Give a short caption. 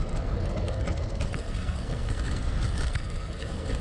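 Gravel bike rolling steadily over loose gravel: a constant crunch and patter of tyres on small stones with many small clicks and rattles, over a deep, steady rumble.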